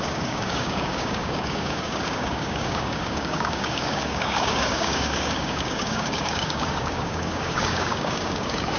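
Pool water splashing and sloshing around a swimmer doing breaststroke frog kicks and glides, with a few louder splashes about four and a half and seven and a half seconds in.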